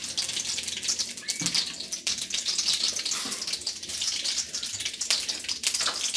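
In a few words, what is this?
frying oil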